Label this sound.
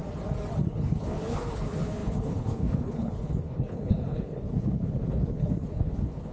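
drone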